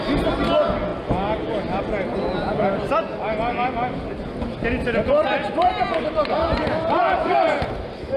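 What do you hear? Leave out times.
Kickboxers' gloved punches and kicks landing, several sharp thuds scattered irregularly, over men shouting.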